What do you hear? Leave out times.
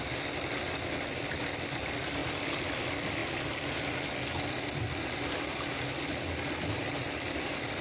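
A steady machine-like roar with a continuous low hum and no let-up.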